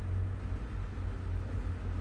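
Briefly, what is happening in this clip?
Low, steady rumble of a car driving along a highway, heard from inside the cabin.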